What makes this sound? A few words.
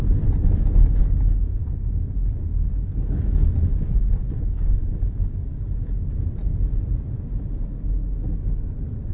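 car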